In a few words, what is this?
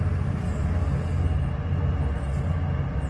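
hovercraft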